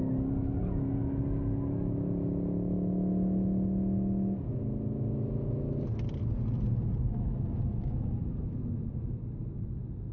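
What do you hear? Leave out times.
In-cabin sound of a Volkswagen Golf 7 GTD's 2.0-litre four-cylinder turbodiesel pulling at steady high revs over tyre and road noise.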